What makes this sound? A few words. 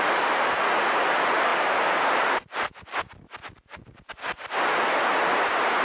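radio static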